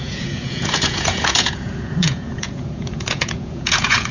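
Hard plastic toys clicking and clattering as a hand rummages through a pile of toy cars and figures: a cluster of light clicks about a second in, a few single clicks, then another cluster near the end.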